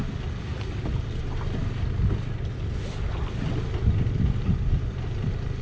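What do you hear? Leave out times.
Steady low rumble of wind buffeting the microphone aboard a small fishing boat at sea, with a few light clicks.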